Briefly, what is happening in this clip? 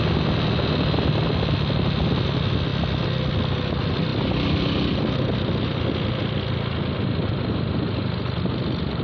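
Motorcycle engine running steadily at cruising speed.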